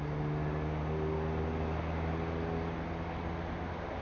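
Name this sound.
vehicle engine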